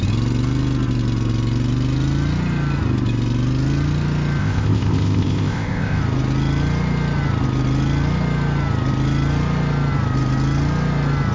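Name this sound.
lawn mower engine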